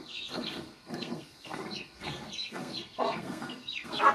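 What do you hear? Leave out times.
Cow being milked by hand.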